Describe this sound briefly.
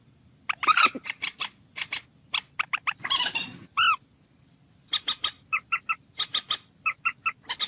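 Common moorhen calling.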